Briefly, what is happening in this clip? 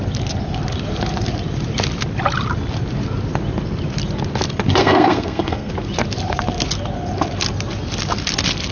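Hands working fish out of a wet fishing net on loose gravel.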